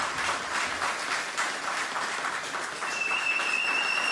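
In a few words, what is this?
applause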